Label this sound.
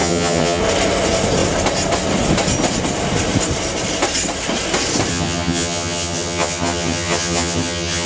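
freight train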